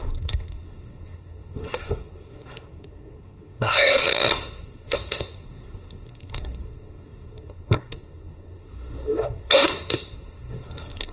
Sound effects > Objects / House appliances
Squeaky chair 1 - Dji-mic3
Subject : My squeaky office chair before applying some WD-40 (it fixed it a charm). Date YMD : 2025 October 21 Location : Indoor. Hardware : Dji-Mic3 internal recording. Weather : Processing : Trimmed and normalised in Audacity.
chair, Dji, grincing, metal, mic3, office-chair, Omni, squeak, squeaky, squeeky